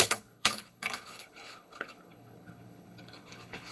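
A handful of sharp, light clicks and taps from small hard objects being handled, about five of them in the first two seconds.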